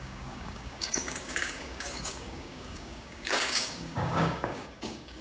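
A person sliding down an enclosed tube slide: scattered knocks and scrapes against the tube, then a sharp bang with a short ring about three and a half seconds in, followed by a duller thump.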